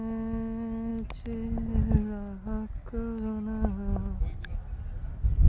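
A voice humming a slow tune in long held notes that step between a few pitches, over a low rumble.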